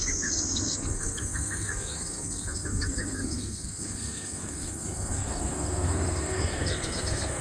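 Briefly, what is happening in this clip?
A steady high-pitched insect chorus, with short bird chirps coming and going, over a low steady rumble.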